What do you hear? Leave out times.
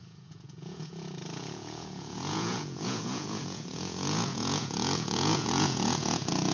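An ATV engine revving hard on a steep dirt hill climb, its pitch rising and falling with the throttle and growing louder as it comes closer.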